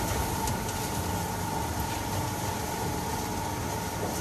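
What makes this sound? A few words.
farm machine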